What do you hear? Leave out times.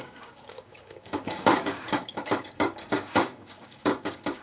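A goat being hand-milked.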